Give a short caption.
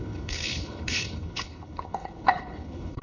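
Socket ratchet clicking as the crank bolt is run into the harmonic balancer of a Chevy 454 big-block.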